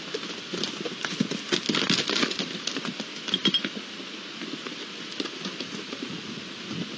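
Red deer fawn's hooves striking dry, stony ground as it runs close by: a quick flurry of sharp knocks and scuffs about one and a half seconds in, with a few more strikes about three and a half seconds in.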